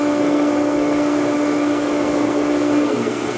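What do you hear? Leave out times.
1978 Blanchard 22K-42 vertical spindle rotary surface grinder running with a steady hum.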